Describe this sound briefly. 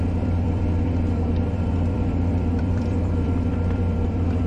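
Fendt tractor's diesel engine running at a steady pitch under load while pulling a plough.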